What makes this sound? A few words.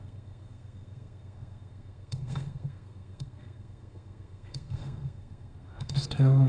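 computer mouse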